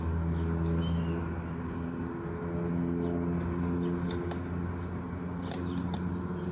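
Birds chirping in short falling calls over a steady low hum, with a few light clicks as a metal seat-switch trim piece is pressed into place around a car seat's power-seat controls.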